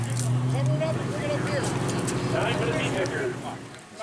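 A motor running with a steady low hum that fades out about three and a half seconds in, under people talking.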